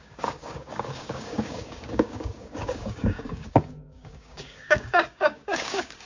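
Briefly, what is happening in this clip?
A cardboard box being tipped and emptied: knife pouches with knives inside fall and tumble onto a table, giving an irregular run of knocks and thuds among rustling of cardboard and nylon fabric.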